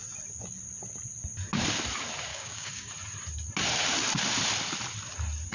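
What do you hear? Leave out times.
A pole-mounted harvesting blade chopping into oil palm fronds and fruit-bunch stalks.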